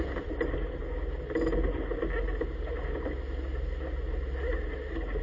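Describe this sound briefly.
Inflatable boat under power on choppy water: a steady low rumble with irregular slaps and splashes of the hull on the waves.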